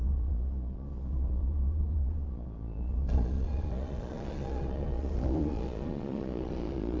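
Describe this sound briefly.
Tokyo Metro 02 series subway car standing in a station with a steady low hum from its onboard equipment.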